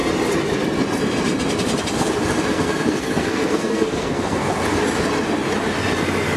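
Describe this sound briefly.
Passenger cars of an excursion train rolling past close by: a loud, steady rumble of steel wheels running on the rails.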